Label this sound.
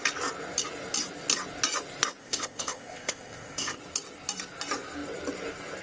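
stirring spoon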